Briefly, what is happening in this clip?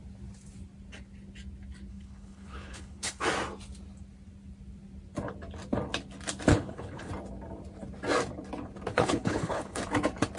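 Scattered light clicks, taps and rustles of tools and parts being handled on a workbench.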